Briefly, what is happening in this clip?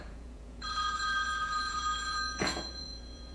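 A telephone ringing.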